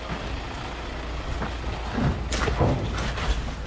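Steady low rumble of idling military and ambulance vehicles, with faint voices and a few knocks around the middle.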